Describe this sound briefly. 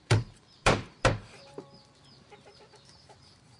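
A heavy kitchen knife chopping a whole fish crosswise into steaks on a thick wooden chopping board: about nine sharp chops at an uneven pace, the blade going through the backbone onto the wood.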